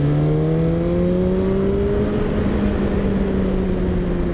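Sport motorcycle's engine pulling under acceleration, its pitch rising steadily for about two seconds and then holding level, with wind rushing over the rider's microphone.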